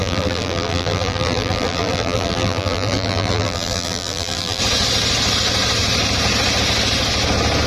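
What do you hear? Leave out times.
Homemade table circular saw ripping a log lengthwise: a steady hiss of the blade cutting through the wood over the low hum of its drive, swelling and easing as the log is pushed through.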